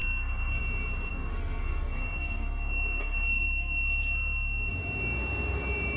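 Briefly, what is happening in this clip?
A high steady warning tone with a pulsing beep comes on as the dash switch is pressed.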